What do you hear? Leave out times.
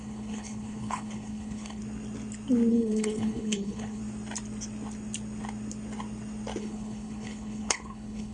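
A fork clicking against a ceramic plate several times as cucumber slices are picked up, over a steady low hum.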